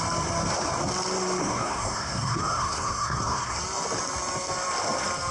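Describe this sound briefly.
A small boat engine running steadily, its pitch wavering up and down, with wind and water noise.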